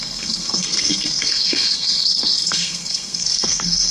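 Small birds chirping and twittering in a steady high-pitched chorus, with a few faint clicks and knocks.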